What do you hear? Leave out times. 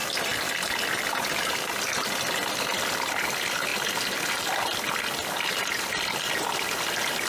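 Small stream of water trickling and splashing over rocks: a steady, gentle trickle.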